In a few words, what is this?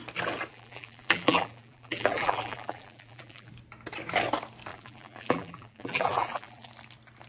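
ladle stirring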